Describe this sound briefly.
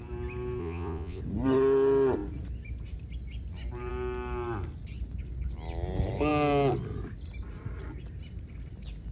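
A herd of cattle mooing, one after another.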